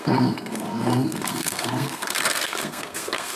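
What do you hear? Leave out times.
Döner kebab paper wrapper crinkling in the hands while a person bites into and chews a döner.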